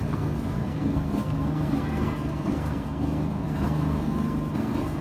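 Busy street din: a steady low mechanical hum with traffic and faint crowd voices, and a short high horn-like tone about two seconds in.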